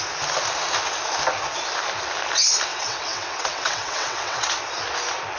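Light handling noises from an artificial flower arrangement: a few faint clicks and one short rustle about two and a half seconds in, over a steady background hiss.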